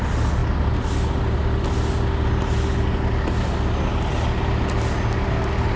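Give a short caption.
Heavy diesel truck engine idling steadily.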